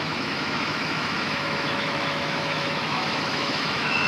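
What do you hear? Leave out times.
Heavy diesel plant running steadily, with about ten short high beeps at irregular intervals over it.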